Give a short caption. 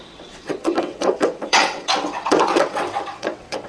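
Irregular small clicks, taps and light knocks from a hand screwdriver with a metal bit working screws out of a motorcycle's plastic body panels, the tool and screws rattling against metal and plastic.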